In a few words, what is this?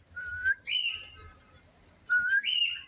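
parrot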